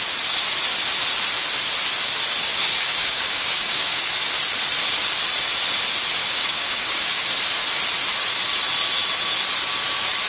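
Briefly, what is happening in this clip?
Corded electric drill running steadily at speed, spinning an engine valve chucked in it while carbon deposits are scraped off the valve by hand: a continuous high-pitched, hiss-like whine.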